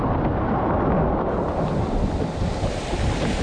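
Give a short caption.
Wind buffeting the microphone over water rushing and spraying past the hulls of a Formula 18 racing catamaran sailing at speed.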